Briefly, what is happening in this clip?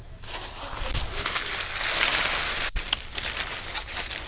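Plastic bag rustling and crinkling as it is handled and a small plastic container is pulled out of it, with light clicks and knocks of the handling.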